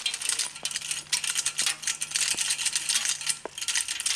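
Tripod deer corn feeder's spinner throwing corn: a dense rattle and patter of kernels scattering, over a steady low hum of the spinner motor. The hum stops a little before the end, and the spray ends with one sharp knock. The feeder is dispensing on a timer test run, showing the new timer works.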